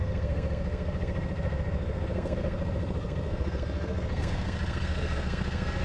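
Fishing boat's engine running steadily, with a rapid, even pulsing.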